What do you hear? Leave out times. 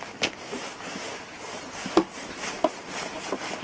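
Homemade wooden stick-turned potter's wheel spinning on its metal pin: a rushing whir with irregular wooden clicks and knocks.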